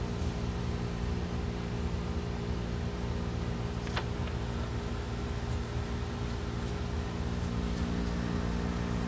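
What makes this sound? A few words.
hum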